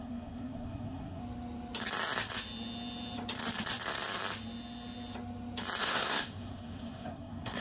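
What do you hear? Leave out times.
Wire-feed welder tack welding a thin sheet-steel patch panel.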